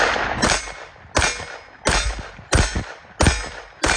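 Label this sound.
pistol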